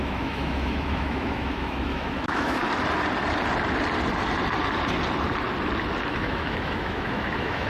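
City street ambience: traffic noise with wind on the microphone. A louder rushing hiss sets in suddenly about two and a half seconds in and carries on.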